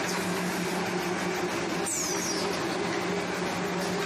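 XY-GU-27 semi-automatic napkin tissue plastic bag packing machine running with a steady mechanical hum and clatter. There is a brief high squeak, falling in pitch, about two seconds in.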